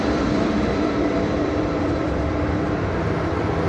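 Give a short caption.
RegioJet locomotive and its passenger coaches running past along the platform: a steady rumble of wheels with a humming drone that gets louder as the locomotive draws level.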